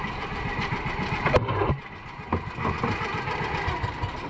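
Small boat engine of a motorized fishing bangka running steadily, its level dropping somewhat about two seconds in, with a sharp knock just before.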